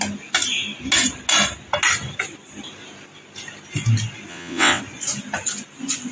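Steel spoon clinking and scraping against a glass bowl while stirring thick semolina idli batter, in irregular knocks that are loudest between about a half and one and a half seconds in.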